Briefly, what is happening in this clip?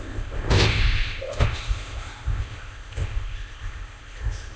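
Bodies thrown onto padded gym mats during grappling throw practice.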